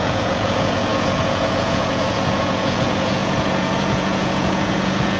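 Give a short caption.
Mahindra Arjun Novo tractor's diesel engine running steadily under load, driving a rotavator that churns through the soil, getting gradually louder.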